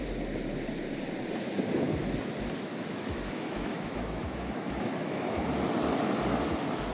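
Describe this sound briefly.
Big ocean waves breaking and washing up a sand beach, a steady surf wash that swells and ebbs.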